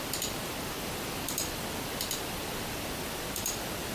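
Computer mouse clicking faintly a few times, some clicks in quick pairs, over near-silent room tone.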